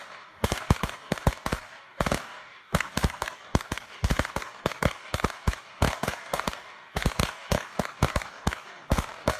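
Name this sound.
firecracker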